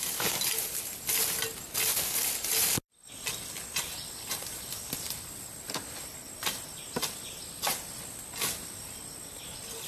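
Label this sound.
knocking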